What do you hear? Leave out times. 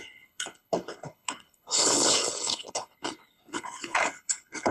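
Close-up chewing and crunching of soy-sauce-marinated crab, the shell cracking between the teeth in many short crackles.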